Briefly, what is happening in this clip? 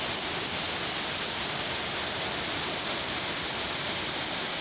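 The Mumlava waterfall rushing steadily as a heavy flow of water pours over granite steps and churns in the pools below.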